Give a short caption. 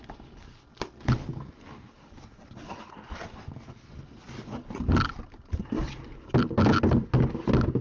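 Cardboard case and shrink-wrapped boxes of trading cards handled by hand.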